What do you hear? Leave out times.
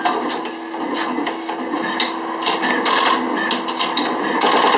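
NBS Advantage-series automatic card embosser at work: scattered clicks and clunks from the card feed and the turning embossing wheel.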